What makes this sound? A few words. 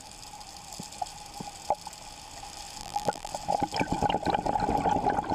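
scuba regulator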